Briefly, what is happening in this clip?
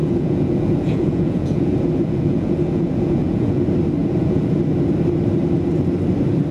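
Steady in-flight cabin drone of a Boeing 737-8200 (737 MAX) heard from a window seat: the CFM LEAP-1B engines and the airflow over the fuselage make a continuous low rumble that stays even throughout.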